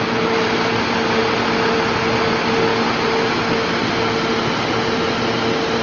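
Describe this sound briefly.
Parked Snap-on tool truck running, a steady mechanical hum over an even rushing noise that holds constant throughout.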